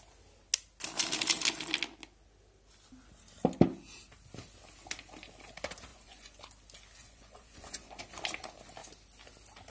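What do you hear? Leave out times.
Dogs eating dry kibble from a plastic bowl: irregular crunching and clicking of the kibble against the bowl.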